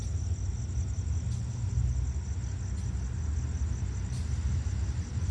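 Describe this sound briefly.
Crickets trilling steadily at a high pitch over a low, steady rumble from the distant diesel locomotive of express train 85 at the station.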